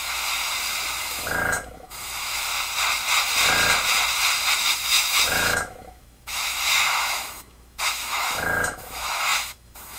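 Gravity-feed airbrush spraying paint: a hiss of air that breaks off briefly several times as the trigger is let go and pressed again, with a soft pulse about every two seconds.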